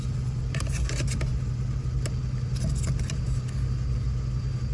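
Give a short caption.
Tata Nexon's engine idling, a steady low hum inside the cabin. Sharp plastic clicks and taps come as a plastic dial mount is handled and pressed onto the steering wheel.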